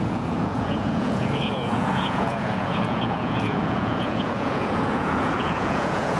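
Fire engine's diesel engine running steadily as it drives off slowly, with road and traffic noise; no siren is sounding.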